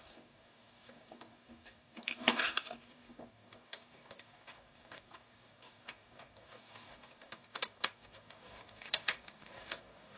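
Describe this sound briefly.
Irregular clicks, taps and rattles of cables, plastic connectors and sheet-metal parts being pushed and fitted by hand inside an open desktop computer case, with a few busier clusters of clatter.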